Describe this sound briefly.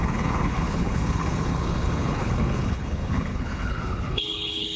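Busy street traffic: motorcycle and other vehicle engines running, with short horn toots several times.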